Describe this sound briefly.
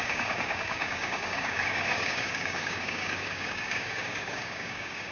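Heavy machinery working: a tree chipper and grapple excavator running steadily, the grinding noise swelling and easing as wood is fed through.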